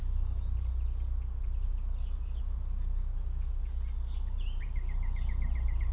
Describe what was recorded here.
10:00 Berlin, Tempelhofer Feld